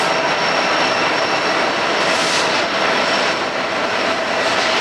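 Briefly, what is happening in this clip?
Freight train rolling past, a Union Pacific intermodal stack train with a diesel locomotive in the consist: a steady rumble and hiss of steel wheels on rail with faint whining tones over it.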